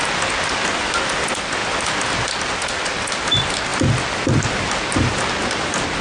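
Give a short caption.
Hand bit brace boring an auger bit into a timber beam: a faint, irregular crackle and ticking of wood being cut.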